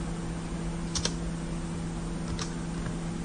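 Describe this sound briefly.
Typing on a computer keyboard: irregular, spaced-out key clicks, over a steady low hum.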